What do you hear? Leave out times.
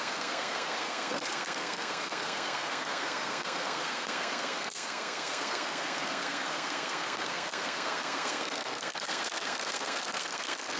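Steady outdoor rushing noise.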